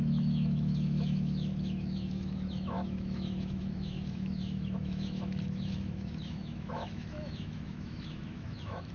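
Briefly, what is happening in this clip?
Chickens clucking.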